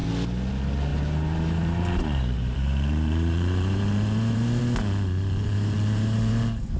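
Mercedes-AMG GLE43's twin-turbo 3.0-litre V6, on a Stage 1 remap, accelerating hard: the exhaust note rises, drops sharply at two upshifts of the 9-speed automatic about 2 and 5 seconds in, and climbs again. Near the end the throttle closes and a few sharp exhaust pops follow.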